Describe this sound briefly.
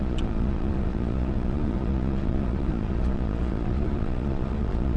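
Steady low rumbling noise inside a stopped car.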